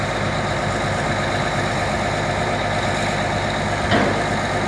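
Steady mechanical hum, engine-like, with a brief knock about four seconds in.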